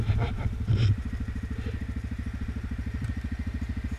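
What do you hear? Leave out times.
Quad's engine running at steady low revs, heard close up from the quad itself.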